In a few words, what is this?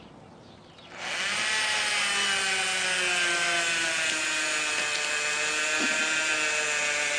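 drill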